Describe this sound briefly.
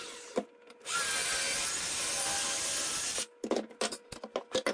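Cordless compact circular saw (Bosch Professional) cutting grooves across a pine board.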